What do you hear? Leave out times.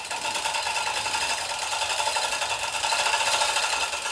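A power tool running in two long stretches.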